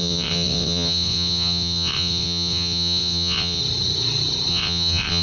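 Night insects, crickets, chirring in a steady high-pitched drone, with a short chirp every second or so, over a low rumble.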